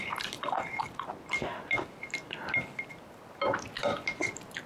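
Chopsticks and a spoon tapping and scraping against a bowl in irregular strokes, some taps leaving a brief ring, with small wet sounds of food being stirred. The strokes pause briefly about three seconds in.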